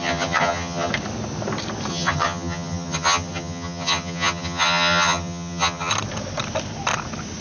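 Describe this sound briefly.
Small plastic toy trash carts and a die-cast toy garbage truck handled by hand: scattered clicks, taps and light rattles as a cart is lifted and tipped into the truck's hopper.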